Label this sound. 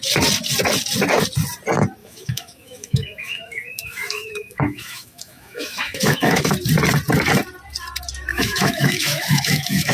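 grinding stone, frying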